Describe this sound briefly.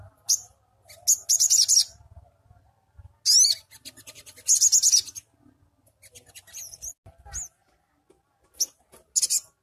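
Sogon (sogok ontong) singing in rapid-fire bursts: short, very high, raspy trills and sharp chirps.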